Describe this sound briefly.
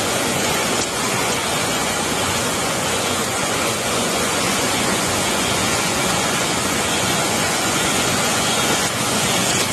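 Floodwater rushing down a street as a fast torrent: a loud, steady wash of water noise that holds without a break.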